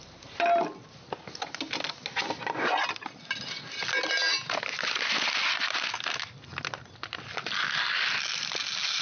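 Metal camp cookware, a Sierra cup and a mess tin, clinking and knocking on a wooden slat table, with brief metallic ringing about halfway through. Near the end a steady hiss of dry rice being poured into a metal pot.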